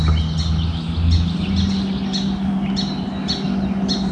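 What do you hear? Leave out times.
Small birds chirping over and over above a steady low engine drone from jet skis out on the lake.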